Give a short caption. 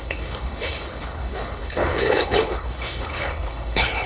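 Eating Khmer rice noodle soup with chopsticks: chewing and slurping sounds in short bursts, with a couple of sharp clinks of the chopsticks against the ceramic bowl.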